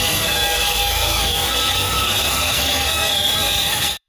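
Angle grinder grinding the steel chassis rail of a VW Kombi, a steady loud racket that holds the whole time. The metal is being ground clean where a new reinforcement plate for the shock absorber mount will be welded.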